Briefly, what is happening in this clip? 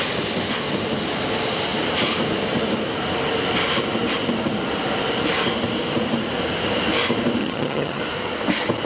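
E7 series Shinkansen train pulling away and accelerating: a steady running noise with a whine that rises in pitch.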